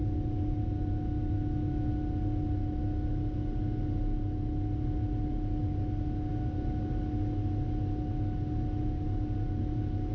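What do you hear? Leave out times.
Boeing 777-300ER's GE90-115B turbofan engines at high thrust as the jet lifts off and climbs, heard inside the cabin beside the wing: a steady deep rumble with a hum of several held tones.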